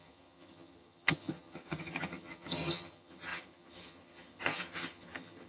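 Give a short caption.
A glass electric tea kettle being handled: a series of separate clicks and knocks from its lid and body.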